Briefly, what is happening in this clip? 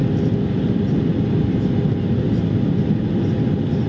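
Jet airliner cabin noise heard from a window seat during descent: an even, loud rush of airflow and engine drone with a steady humming tone in it.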